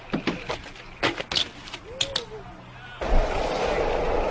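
Scattered sharp clicks and knocks from a BMX bike and rider. About three seconds in, these give way to the loud, steady rolling rumble of BMX tyres on concrete.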